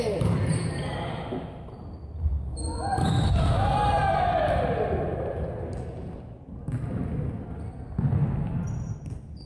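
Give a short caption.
A futsal ball being kicked and bouncing on a wooden sports-hall floor, with players shouting and calling to each other. The sounds echo in a large hall.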